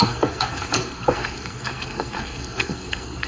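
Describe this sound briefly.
A slotted spatula knocking and scraping against a pan as seasoned goat meat is stirred.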